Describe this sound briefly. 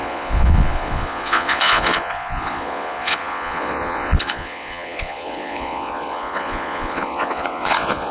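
Steel parts and hand tools clinking and clanking on a steel welding table.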